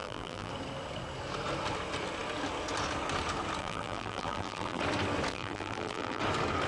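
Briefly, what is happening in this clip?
OO-gauge model steam locomotive with a five-pole armature motor running past: a steady motor whir with wheels clicking over rail joints and points.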